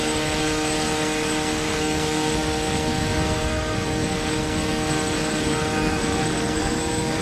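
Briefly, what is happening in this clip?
Onboard sound of a large radio-controlled model airplane in flight.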